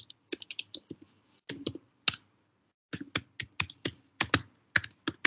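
Keys clacking on a computer keyboard as a username and password are typed into a login prompt. There are two quick runs of keystrokes with a short pause between them.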